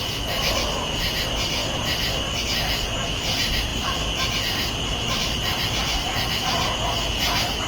Soundscapes > Urban
AMBSubn-Summer Hot Summer Night in Backyard, cicadas, crickets, midnight QCF Cincinnati Ohio Sony D100
Hot summer night in the neighborhood - cicadas, crickets, dogs, passing traffic, AC fan hum. Midnight, late July, Cincinnati, Ohio
neighborhood, summer